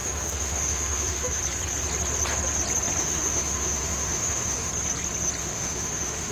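Jeep Grand Cherokee ZJ's engine running steadily at low revs as it crawls over wet rocks, with water trickling.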